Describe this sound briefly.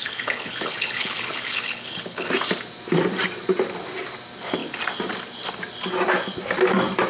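Old engine coolant being poured out of a motorcycle's plastic coolant reservoir into a drain pan, trickling and dripping. The plastic tank knocks and rattles repeatedly as it is tipped and handled.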